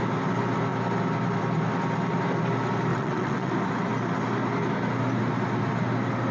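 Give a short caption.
Case 1570 tractor's six-cylinder diesel engine running steadily under load, heard from inside the cab, while driving a 7-foot Rhino rotary mower through tall grass.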